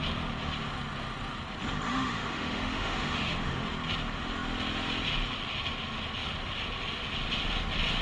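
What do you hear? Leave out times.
Dirt bike engine running on the move, its pitch rising and falling repeatedly as the throttle opens and closes, over a steady rushing noise.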